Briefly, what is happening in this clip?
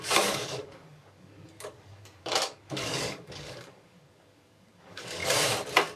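Knitting-machine carriage sliding back and forth across the metal needle bed while knitting rows.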